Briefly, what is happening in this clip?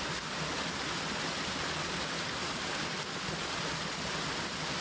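A stream of water flowing, a steady, even rush of running water.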